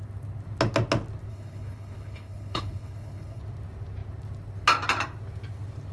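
Cooking utensils knocking against a stainless steel frying pan: three quick knocks about a second in, a single tap a little before three seconds, and a louder clatter around five seconds in, over a low steady hum.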